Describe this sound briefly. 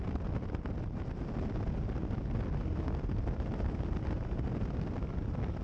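Gentry Cobra race car's engine at full throttle, heard from inside the open cockpit with heavy wind rush.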